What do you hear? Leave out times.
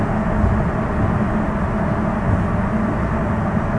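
Interior running noise of a Sapporo Municipal Subway 9000 series rubber-tyred train running steadily through the tunnel between stations, a constant rumble with no change in pitch.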